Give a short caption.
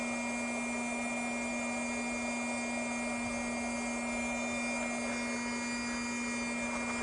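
Small electric inflatable-boat air pump running with a steady hum and rush of air while it inflates a boat chamber. The chamber seems to have stopped firming up, as though the pump has reached the most pressure it can give.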